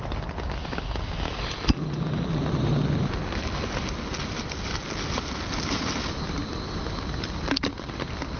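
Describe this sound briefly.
Steady hiss of rain on a tarp mixed with a canister stove burner running, with a few sharp clicks and knocks as coffee gear is handled.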